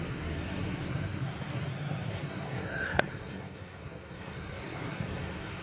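Steady low background rumble, with one sharp click a little under three seconds in.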